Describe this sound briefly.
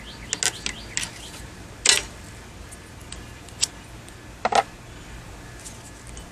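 Plastic clips and brackets of a Porsche Boxster 986 radiator-and-fan assembly being pried loose with a screwdriver and handled, giving a scatter of separate sharp clicks and knocks.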